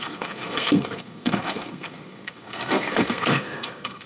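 Scattered plastic clicks and light rattling from the bare Atari 1040STF keyboard as its key plungers are pressed and handled, with two louder clicks about three-quarters of the way through.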